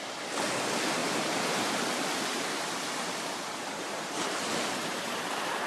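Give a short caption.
Small sea waves washing in and out over a shingle beach, picked up with hydrophones.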